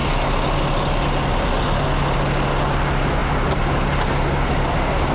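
Steady vehicle engine and road noise with a constant low hum, as heard from a car driving past idling fire engines.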